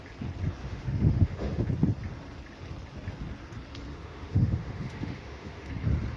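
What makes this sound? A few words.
wind noise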